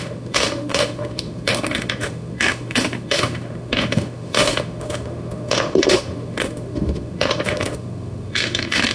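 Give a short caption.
Flat glass mancala stones dropped one by one into the pits of a wooden board, a quick irregular run of sharp clicks as they land and knock against the wood and each other.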